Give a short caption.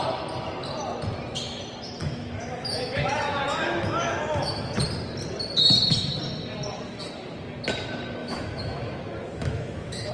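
A basketball bouncing on a hardwood gym floor during play, with players' shouts carrying through the large, echoing hall.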